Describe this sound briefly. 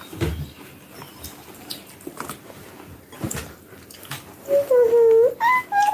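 Light clicks and taps of chopsticks and utensils on bowls during a meal, with chewing.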